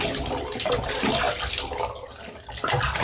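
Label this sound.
tap water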